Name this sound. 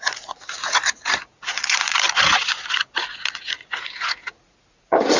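aluminium foil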